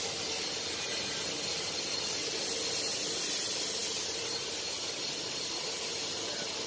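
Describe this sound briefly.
Huller Hille Bluestar 6 CNC horizontal machining centre running with a tool in its SK-50 spindle, a steady mechanical hum over a loud hiss.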